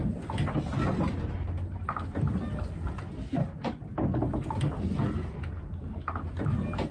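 Irregular knocks, clicks and creaks inside a Hardin 45 sailboat's cabin as the boat rolls at its mooring, with fittings and loose gear shifting at each roll.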